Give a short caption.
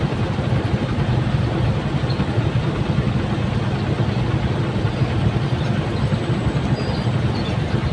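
Steady engine hum and road noise from riding a motorcycle through slow city traffic.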